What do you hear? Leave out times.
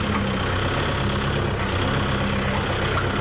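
Kubota MU5501 tractor's four-cylinder diesel engine running steadily while the tractor is driven over rough ground, heard from the driver's seat, with a few brief knocks along the way.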